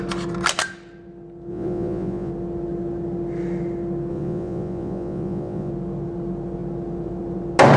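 IMI Desert Eagle pistol fired once near the end: a single very loud shot with a long ringing echo. About half a second in, three sharp metal clicks come from handling the pistol.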